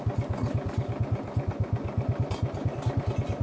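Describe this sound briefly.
A small engine running at a steady idle, with a fast, even low pulse.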